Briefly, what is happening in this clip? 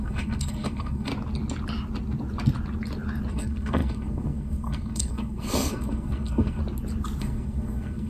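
Two people chewing mouthfuls of syrup-coated strawberries close to the microphone: wet chewing with scattered short, sharper crunches.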